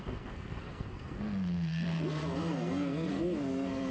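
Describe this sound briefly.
Motocross dirt bike engine revving under hard riding, the pitch rising and falling as the throttle works.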